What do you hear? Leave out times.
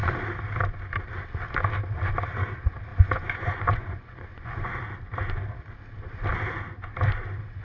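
Wind rushing over a helmet-mounted camera's microphone in paraglider flight, swelling and fading in irregular gusts.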